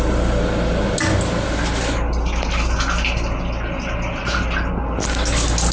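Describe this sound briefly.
Sensor faucet on a train restroom's combined dryer/faucet/soap unit running water into a small sink, over the steady low rumble of the moving rail car.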